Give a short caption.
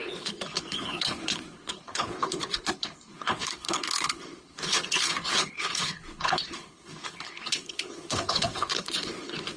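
Hands handling plastic and metal parts in a car's engine bay: irregular clicks, taps and small rattles of clips, connectors and intake pieces being worked loose and moved.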